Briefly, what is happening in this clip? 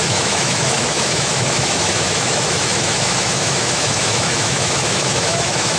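Water in an irrigation channel flowing steadily out from a culvert under a small bridge, an even, unbroken rushing noise.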